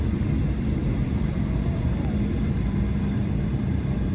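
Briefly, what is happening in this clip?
Steady low rumble of a vehicle, with a constant low hum running through it.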